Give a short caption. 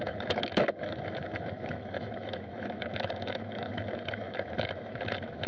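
Mountain bike being ridden fast over bumpy dirt and grass: a steady rushing of tyres and air with frequent rattles and knocks as the bike hits bumps.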